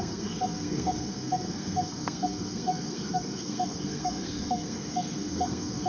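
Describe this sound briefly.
Steady high-pitched insect hiss.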